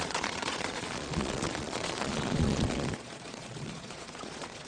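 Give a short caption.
Steady rain falling.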